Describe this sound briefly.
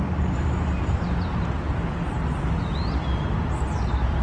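City street ambience: a steady low rumble of traffic, with a few faint, brief bird chirps over it.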